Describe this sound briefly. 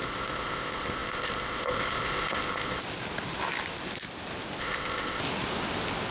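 Sticks and green bamboo tubes knocking and rustling as they are set over a small wood fire, with scattered single sharp cracks.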